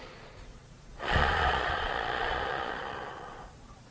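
A person breathing audibly into a close microphone. One long, deep breath starts about a second in with a soft puff of air on the mic, lasts about two and a half seconds and fades away. A fainter breath is heard just before it.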